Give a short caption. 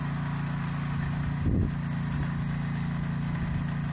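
Small engine powering the hydraulic grabber crane of a forestry timber trailer, running steadily.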